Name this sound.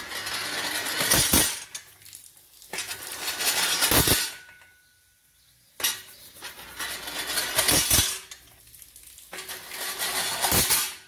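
steam pump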